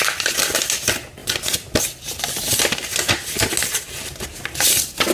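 White paper wrapping being handled and unfolded by hand, rustling and crinkling in quick, irregular bursts.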